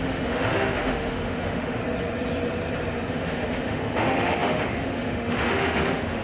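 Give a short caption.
Covered freight wagons of a train hauled by a Siemens Vectron electric locomotive rolling past on the rails: a steady rumble of wheels on track, with a few brief louder swells.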